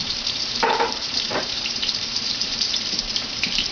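Fish frying in hot oil in a cast-iron skillet: a steady sizzle with fine crackling. There is a brief pitched sound about a second in.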